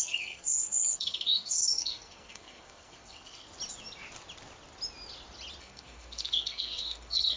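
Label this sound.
songbird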